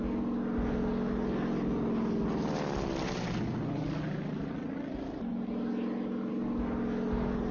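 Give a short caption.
Small propeller plane's engine running loud and steady.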